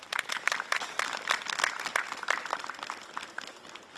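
Audience applauding: a run of many irregular hand claps that starts at once and thins out over the last second or so.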